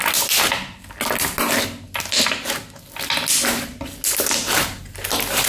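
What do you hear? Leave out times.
Hands kneading and squeezing a crunchy slime studded with small beads, giving dense, irregular crackling and crunching as it is pressed and pulled.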